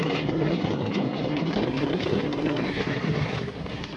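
Many horses galloping together: a dense, steady rumble of hoofbeats from a film soundtrack.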